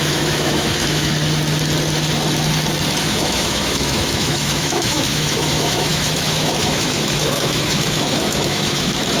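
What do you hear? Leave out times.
N gauge model train, a class 56 locomotive hauling a rake of JHA hopper wagons, running along the track.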